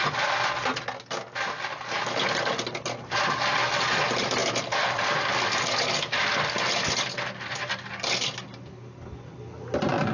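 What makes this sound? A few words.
snail shells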